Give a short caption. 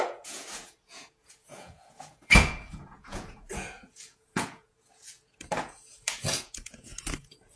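Irregular knocks, clatter and rustling from hands working at a kitchen counter.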